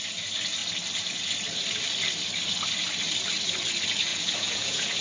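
A steady hiss with no clear pitch, mostly in the upper range, that cuts off abruptly just before the end.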